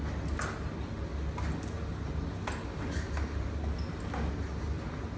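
A handful of sharp, separate clicks and ticks, the loudest about half a second in, over a low steady room hum.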